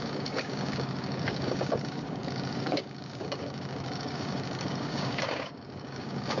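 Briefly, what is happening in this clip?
Lobster pots knocking and clattering as they are handled and stacked on a boat's gunwale, a handful of sharp irregular knocks, over the steady hum of the boat's engine idling.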